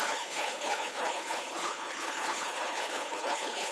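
Handheld propane torch burning with a steady, continuous rushing hiss as its flame is swept over wet acrylic paint to pop trapped air bubbles.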